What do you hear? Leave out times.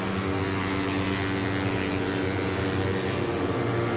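Several open-piped underbone racing motorcycles, Suzuki Raiders and Yamaha Snipers, running hard around the circuit: a loud, continuous engine din whose pitch climbs and falls as the bikes rev, shift and pass.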